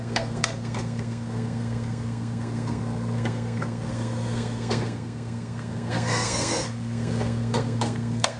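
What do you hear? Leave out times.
Irregular small clicks and taps of plastic headlight-mechanism parts being handled while grease is brushed into the joints.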